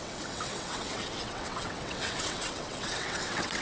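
Shallow water sloshing and splashing, with a few sharper splashes about three and a half seconds in.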